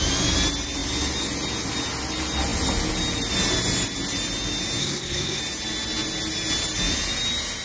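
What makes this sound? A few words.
rotary tool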